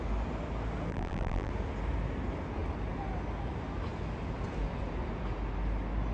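Widebody twin-engine jet airliner passing overhead on approach, a steady low rumble of jet engines.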